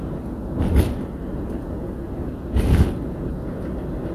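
A vehicle cruising on a highway: steady low road and engine rumble inside the cab. Two brief louder bursts of noise stand out, about a second in and about three seconds in.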